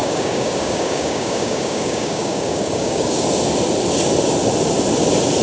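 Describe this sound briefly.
Rough surf breaking and washing up a sandy beach.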